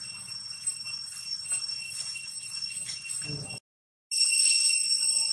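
Cicadas droning steadily with a high-pitched, ringing tone, broken by a half-second of silence about three and a half seconds in. Faint rustles of dry leaves sound under the drone.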